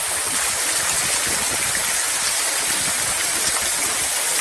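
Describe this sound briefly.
Water from a partly frozen spring waterfall falling through hanging icicles and splashing steadily into the pool below.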